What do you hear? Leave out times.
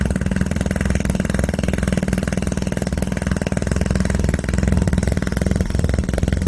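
A few sharp clicks and knocks of handling.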